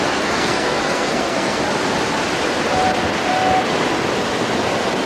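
Steady rushing noise with no clear single source, and two short faint tones a little after two and a half seconds in.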